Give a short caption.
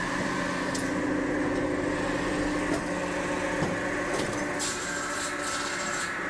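Japa 700 circular-saw firewood processor running steadily, driven through its PTO shaft by an electric three-phase power pack, with a constant hum. Short bursts of clattering knocks come a few times as logs are handled on the machine.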